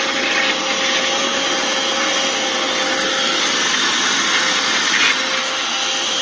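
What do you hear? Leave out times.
Countertop blender with a glass jug running steadily, its motor holding one even pitch as it churns a thick, pale mixture.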